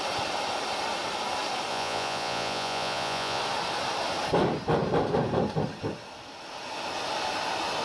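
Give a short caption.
Steam hissing steadily from GWR Manor class locomotive 7822 Foxcote Manor.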